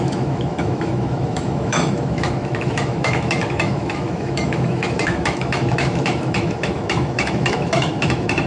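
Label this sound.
spoon stirring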